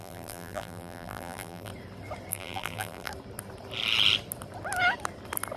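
Rose-ringed parakeets feeding on rice, with scattered small clicks of beaks picking grains off the concrete. A short harsh squawk comes about four seconds in, and a brief wavering call about a second later.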